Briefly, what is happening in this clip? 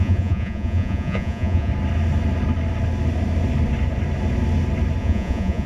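Steady, loud engine drone, low and even.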